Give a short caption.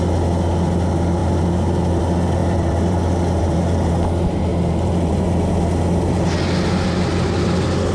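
Kubota rice combine harvester running under load while cutting, heard from the operator's seat. A loud, steady drone of the diesel engine and the cutting and threshing machinery.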